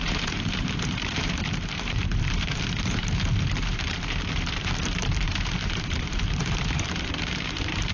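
Heavy rain drumming steadily on a pickup truck's camper shell, heard from inside, a dense patter of drops over a low rumble.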